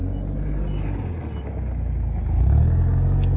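A heavy vehicle's engine running, growing louder about two and a half seconds in. A faint backup-alarm beep repeats about every half second over the first half.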